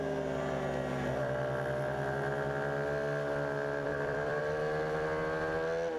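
Small race motorcycle's engine heard from a camera mounted on its tank, pulling hard through a corner. The revs climb slowly, with a brief hitch about a second in, then fall away about five and a half seconds in as the rider rolls off.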